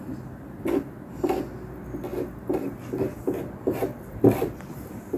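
Hands smoothing and folding organza fabric on a table: soft, irregular rustles and rubs.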